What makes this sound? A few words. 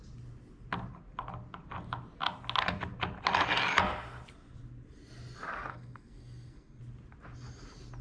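metal parts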